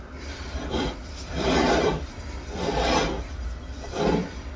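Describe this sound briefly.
Hands rubbing and mixing flour, ground sesame and butter together in a bowl to bring chebakia dough together: a run of uneven rubbing, scraping strokes.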